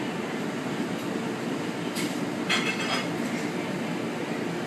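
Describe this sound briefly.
Steady hum of a commercial kitchen's ventilation and equipment.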